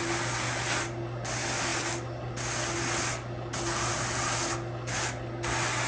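Burnishing brush swept repeatedly over wool and bamboo fibre on the large drum of a Clemes & Clemes crankless drum carder, packing the batt down. It makes about seven rough brushing strokes, roughly one a second, over the steady low hum of the carder's motor turning the drum.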